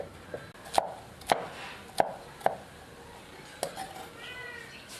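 Knife chopping on a wooden board: five sharp, uneven chops in the first four seconds, then a short pitched call near the end.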